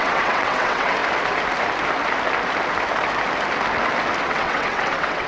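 A huge crowd applauding, a dense, steady wash of clapping that eases a little toward the end.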